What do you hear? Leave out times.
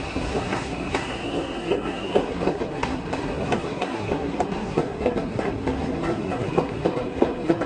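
R160 subway train pulling out and accelerating past.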